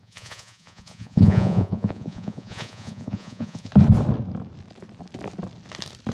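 Hands squeezing and crushing blue-dyed gym chalk chunks and powder: dull crunches that crumble away, with lighter rustling and sifting between. The two loudest crunches come about one and a half and three and a half seconds in.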